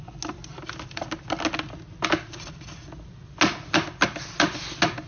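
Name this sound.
handling noise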